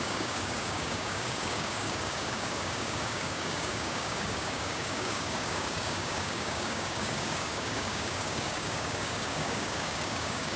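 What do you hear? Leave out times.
Steady rushing noise, like running water or wind on the microphone.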